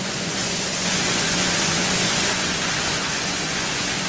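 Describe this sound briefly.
Loud, steady hiss of shredded polystyrene foam flakes pouring down a chute into a separator, over a steady low machine hum.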